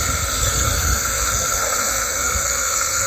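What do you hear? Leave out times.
Propane gas hissing steadily out of the opened valve on the vaporizer's brass torch, bleeding off the gas pressure while the one-pound propane tank is changed.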